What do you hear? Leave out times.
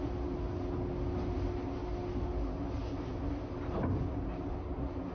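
Inside a JNR 103 series electric train car: steady low rumble and hum with a few knocks.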